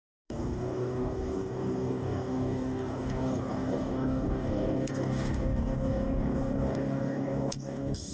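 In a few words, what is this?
motor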